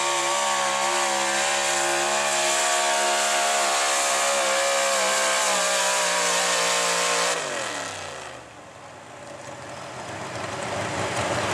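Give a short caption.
A square-body 4x4 pickup's gas engine at full throttle pulling a weighted sled.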